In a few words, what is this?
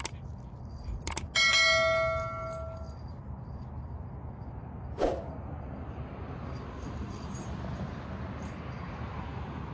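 metal clang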